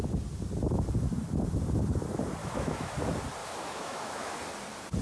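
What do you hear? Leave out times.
Wind rushing and buffeting over the microphone at an open car window as the car moves.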